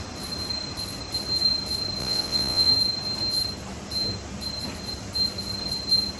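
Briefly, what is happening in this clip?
Railway station ambience: a low rumble with a thin, high-pitched tone that flickers on and off.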